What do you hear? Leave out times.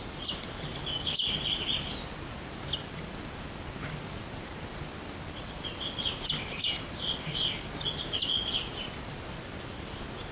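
Finches chirping.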